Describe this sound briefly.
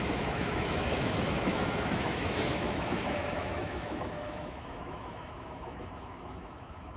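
Metro-North M8 electric commuter train passing close by, its wheels rumbling and clattering on the rails.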